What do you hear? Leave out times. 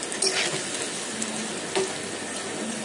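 Battered paneer pieces deep-frying in hot oil: a steady sizzle with scattered crackles and sharp pops.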